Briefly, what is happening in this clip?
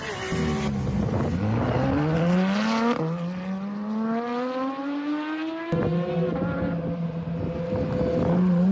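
Sports car engines accelerating hard in a quick run of separate clips: each one revs up in pitch through a gear, drops at the shift and climbs again.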